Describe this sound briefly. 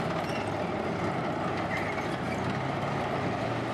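T-72 tank on the move: its V12 diesel engine running and its steel tracks running over paving.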